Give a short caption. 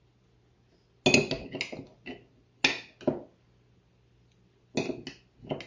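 A metal spoon clinking and scraping against a glass jar and a glass bowl as solid coconut oil is scooped out and knocked off into the bowl. The clinks come in short clusters, with quiet gaps between.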